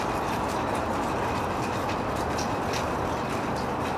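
Steady rain falling, with scattered ticks of drops striking surfaces.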